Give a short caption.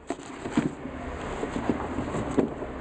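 Hands handling Adidas Yeezy Boost 350 knit sneakers and their cardboard shoe boxes: irregular rustling with light knocks and clicks.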